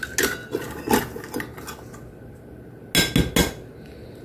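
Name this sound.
egg cracking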